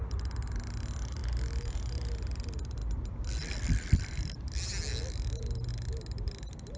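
Fishing reel ticking in rapid bursts of clicks while a hooked carp is being played.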